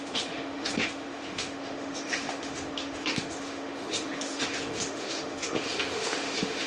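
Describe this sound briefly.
Water dripping and splashing at an ice-fishing hole as smelt lines are worked.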